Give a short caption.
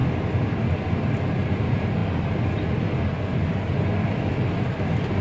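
New Holland T8.320 tractor's six-cylinder diesel engine running steadily under load, heard from inside the cab while pulling a disc harrow.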